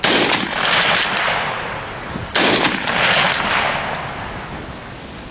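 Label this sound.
rifle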